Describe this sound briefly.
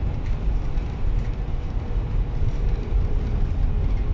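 On board a MAN DL 09 double-decker bus as it drives: a steady low rumble of engine and road noise.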